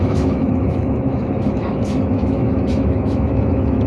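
Steady engine drone and road noise heard inside a NefAZ-5299 city bus driving in traffic, with a constant low hum and a few faint clicks.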